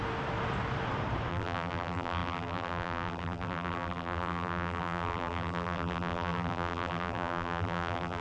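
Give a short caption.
Road traffic noise.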